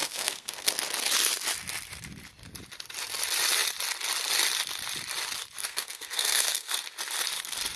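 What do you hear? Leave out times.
Continuous crinkling and rustling close to the microphone, full of fine clicks and rising and falling irregularly.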